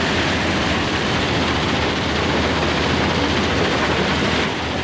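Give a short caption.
Steady rushing noise of the fast, silt-laden Seti River below, with a low steady hum underneath.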